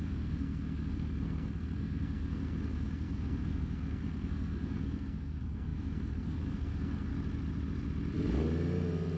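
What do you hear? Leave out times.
Sportbike engine idling steadily at a stop.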